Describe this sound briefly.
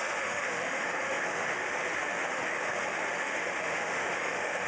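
Homemade tractor's Toyota diesel engine running steadily.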